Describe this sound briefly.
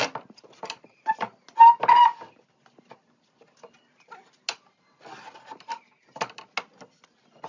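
Wood being worked and handled by hand.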